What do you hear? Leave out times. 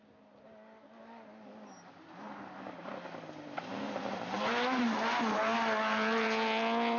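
N1-class rally car's engine on a gravel stage, approaching from a distance and growing loud as it nears.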